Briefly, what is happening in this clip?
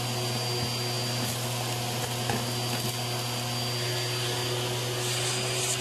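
Bissell vacuum cleaner running steadily, its crevice tool on the hose sucking up fluff, paper bits and gritty dirt, with an irregular crackle and rattle of debris being drawn up the hose over the steady motor hum.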